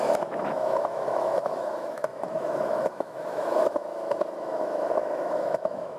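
Skateboard wheels rolling over concrete: a steady rumble with scattered sharp clicks, dying away near the end.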